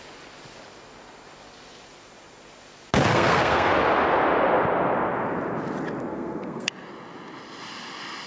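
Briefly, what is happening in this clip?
Firecracker going off.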